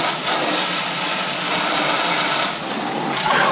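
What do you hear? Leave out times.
Garden hose spray nozzle jetting water onto a muddy ATV: a steady hiss of spray splattering on the body, frame and wheels, rising and falling as the stream is moved around.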